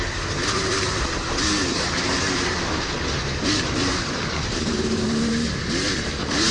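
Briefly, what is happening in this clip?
Yamaha motocross bike engine heard from on board, revving up and down over and over as the rider accelerates, shifts and backs off around a dirt track.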